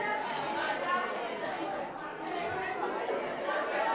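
Overlapping chatter of several young people's voices talking at once.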